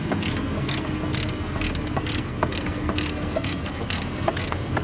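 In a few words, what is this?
ratchet wrench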